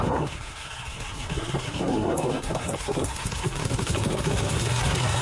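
Rotax 582 two-stroke engine of a microlight trike running unevenly at low revs, its pulses irregular and dipping about half a second in, then settling into a steadier, louder note near the end. The crew take the rough running for one carburettor not working.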